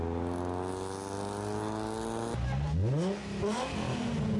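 Car engine being revved hard: held high and slowly climbing for about two and a half seconds, then let off and blipped up and down several times in quick rises and falls.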